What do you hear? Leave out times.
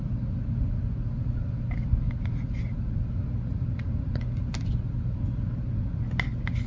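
Thick hexagonal tarot cards being handled and laid down one at a time.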